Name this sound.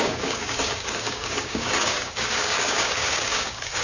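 plastic bag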